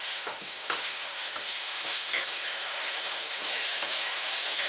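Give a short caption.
Vegetables and turkey frying in a nonstick pan with sweet and sour sauce, sizzling steadily as a wooden spatula stirs them, with irregular scrapes and taps of the spatula against the pan.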